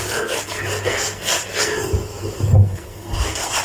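Boar-bristle shaving brush scrubbing lather on a face, faint quick rubbing strokes as a shaving-stick lather is worked up. One short low sound about three-quarters of the way through.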